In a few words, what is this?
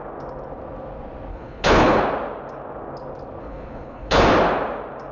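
pistol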